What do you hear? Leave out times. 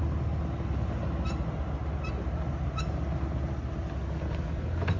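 Vehicle engine running steadily at low revs.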